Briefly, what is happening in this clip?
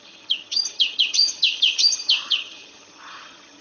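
A songbird singing in repeated phrases of rapid, high, sharp notes, each falling in pitch. There are three long bursts of about eight to ten notes and one short burst of two or three notes.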